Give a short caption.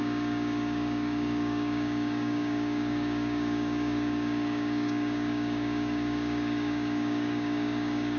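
Water chiller's refrigerant compressor running with a steady, even hum and a strong drone, the unit operating normally under load.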